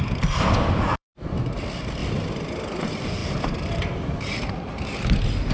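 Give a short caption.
BMX bike rolling over plywood ramps: tyres rumbling on the wood, with the rear hub ticking steadily as it coasts.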